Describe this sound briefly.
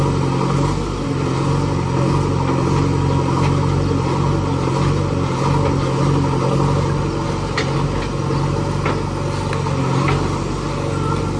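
JCB 3DX backhoe loader's four-cylinder diesel engine running steadily under load while the backhoe digs, with a few sharp knocks from the bucket and arm working in stony soil.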